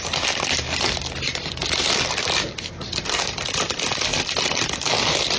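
A clear plastic package crinkling and crackling as it is handled and worked at to get it open, in a dense, irregular run of crackles with a short lull about halfway through.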